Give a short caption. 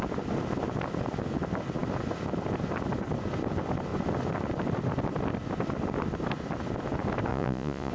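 Small fishing boat under way at speed: a steady engine drone mixed with water spraying off the hull and wind buffeting the microphone.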